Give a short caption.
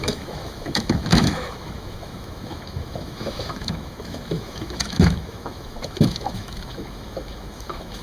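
A few dull knocks and bumps on a fishing boat's deck over a faint steady hiss.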